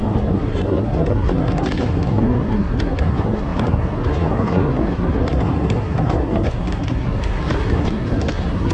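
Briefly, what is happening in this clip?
Wind buffeting the microphone on a moving bicycle, a loud, steady low rumble, with small irregular clicks and rattles throughout.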